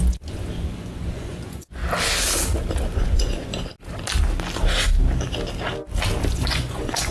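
Close-miked wet chewing and squishing of handfuls of chicken curry and rice eaten by hand, broken by short, abrupt silent gaps every second or two.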